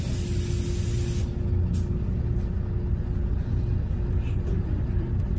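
Cabin sound of a LiAZ 5292.22-01 city bus on the move, its MAN compressed-natural-gas engine and drivetrain giving a steady low rumble with a constant hum. A loud hiss stops abruptly about one and a half seconds in.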